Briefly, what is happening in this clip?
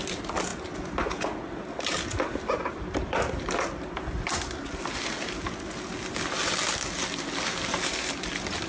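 Brown packing tape being ripped off a bubble-wrap parcel and plastic bubble wrap crinkling and rustling in the hands.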